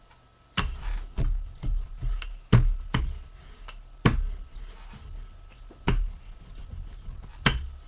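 Irregular sharp taps and knocks with dull low thumps from hands handling a plate and slices of bread, starting about half a second in and coming one or two a second, the loudest about two and a half seconds in.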